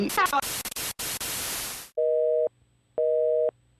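A loud burst of white-noise static with brief garbled voice fragments, cutting off about two seconds in. Then a telephone busy signal follows: a steady two-tone beep, half a second on and half a second off, heard twice.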